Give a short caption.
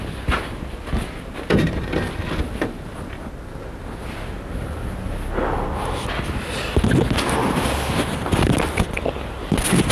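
Footsteps on a snowy, slushy sidewalk.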